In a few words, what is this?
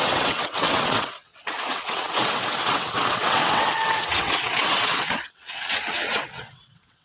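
plastic bag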